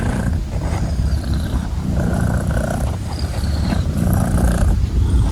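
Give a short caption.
A domestic cat purring faintly, close to the microphone: a low, steady rumble.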